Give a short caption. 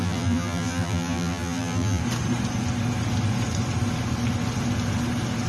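Steady low mechanical hum of a running motor or fan.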